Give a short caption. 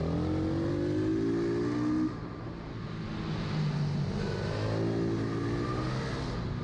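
Single-cylinder pit bike engine, heard from on the bike, revving up in repeated rising sweeps as it accelerates out of corners and dropping back off the throttle between them.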